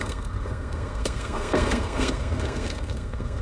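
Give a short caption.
A few sharp knocks and clicks over a low steady hum.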